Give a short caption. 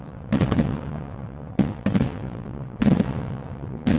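Aerial firework shells bursting in a display.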